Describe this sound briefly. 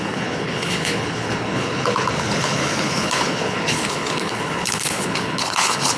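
Wooden stir stick scraping and tapping against a thin plastic cup as pigment is mixed into wet Jesmonite, with light plastic crinkling.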